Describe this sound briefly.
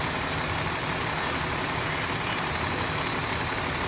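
Fire engine's diesel engine running steadily, a continuous low drone with no change in speed.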